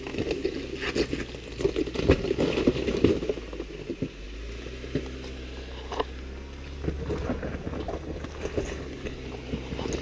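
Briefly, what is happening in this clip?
Jeep Wrangler engine running at low crawling revs, a steady low hum.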